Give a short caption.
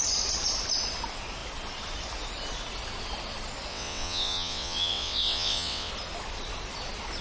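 Outdoor nature ambience: several songbirds chirping and trilling in short high phrases all through, over a steady background hiss.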